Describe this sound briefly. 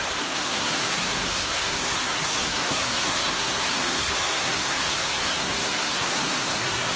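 Waterfall and mountain stream rushing over rocks: a steady, even roar of falling and splashing water.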